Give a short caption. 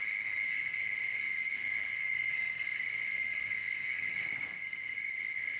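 Steady, high-pitched insect trill that does not stop.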